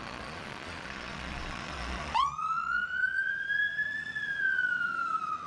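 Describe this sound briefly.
A fire engine's diesel engine running.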